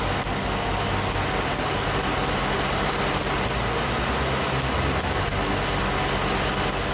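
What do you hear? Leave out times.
Stick-welding arc crackling and sizzling steadily as a 7018 electrode burns along the bracket seam, with the engine of a Miller diesel engine-driven welder running underneath as a low hum.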